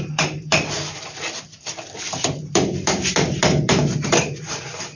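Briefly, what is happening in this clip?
Hammer striking in an irregular run of sharp blows, ending in four hard strikes close together.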